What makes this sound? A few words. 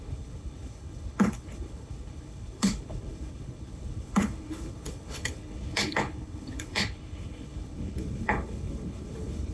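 button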